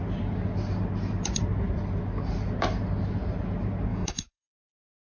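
Light sharp clicks of a Samsung Galaxy Tab S9 FE tablet being handled on its cardboard box: a quick pair, a single click, then another quick pair, over a steady low hum. The sound cuts off suddenly about four and a half seconds in.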